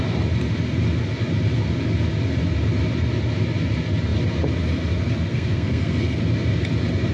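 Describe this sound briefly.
Steady hum and rumble of a running fan or motor.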